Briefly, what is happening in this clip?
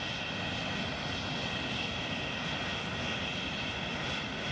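English Electric Lightning's twin Rolls-Royce Avon turbojet engines running on the ground: loud, steady jet noise with several high whining tones that drift a little in pitch.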